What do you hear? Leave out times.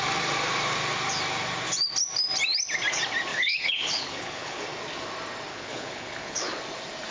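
Caged songbird singing short whistled chirps, many of them gliding up or down in pitch, repeated in loose phrases throughout.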